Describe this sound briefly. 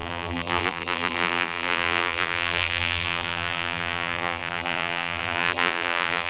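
Small waves washing onto a sand beach: a steady rushing noise.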